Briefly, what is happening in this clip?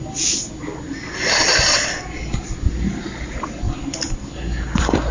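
A person's breath noises close to the microphone.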